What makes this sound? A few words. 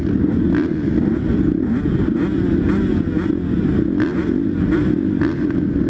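motorcycle engine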